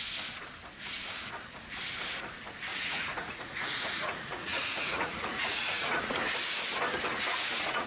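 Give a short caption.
Garratt steam locomotive No. 613 working slowly past close by with its cylinder drain cocks open.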